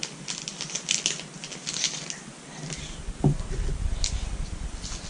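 Crinkling of a plastic candy bag of marshmallows being handled and squeezed. About two-thirds in comes a thump with a low rumble, the loudest sound, as things on the table are knocked and moved.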